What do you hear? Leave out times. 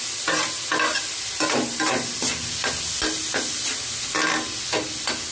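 Chopped onions sizzling in hot oil in a metal kadhai, being fried toward golden brown. A slotted metal spatula stirs and scrapes them, clinking against the pan again and again.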